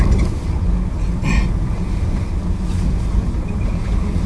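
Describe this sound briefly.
Car being driven, heard from inside the cabin: a steady low rumble of engine and road noise.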